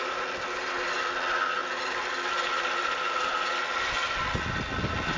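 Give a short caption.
Cable car running along its steel cable.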